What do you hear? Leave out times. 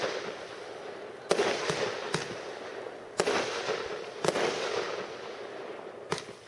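Fireworks display: aerial shells bursting.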